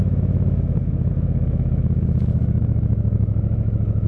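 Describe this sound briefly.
Triumph Scrambler 1200 XC's 1200 cc parallel-twin engine running loud and steady as the bike is ridden, its note dropping and picking back up a few times as the throttle is eased and reopened.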